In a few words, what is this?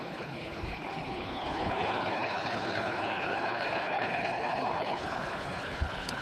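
RC truck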